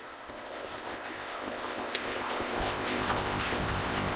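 A steady rushing noise, like wind or surf, fading in and growing louder, with a low rumble joining about two and a half seconds in.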